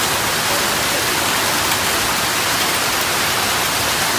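Heavy rain mixed with hail pouring down in a dense, steady hiss.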